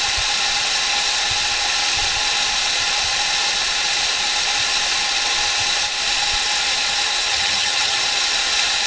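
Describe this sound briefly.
Steady rushing of a swollen, muddy river pouring over rocks, under a constant high whine that does not change.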